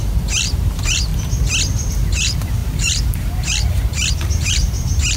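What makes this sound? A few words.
bulbul chick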